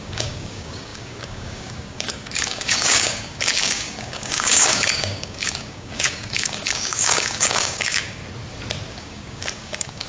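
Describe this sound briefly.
Irregular crackling and crunching: scattered sharp clicks between louder hissy, rustling swells.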